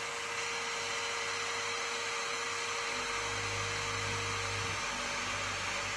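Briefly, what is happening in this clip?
Electric drill in a drill-press stand running steadily, its bit boring holes into a carved wooden lure body. The motor gives an even whine with one steady tone throughout.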